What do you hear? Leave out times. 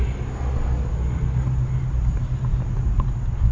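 Outdoor background sound: a faint steady insect trill over a low rumble, with a few scattered faint clicks and taps.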